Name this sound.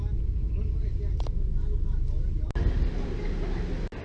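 outdoor ambience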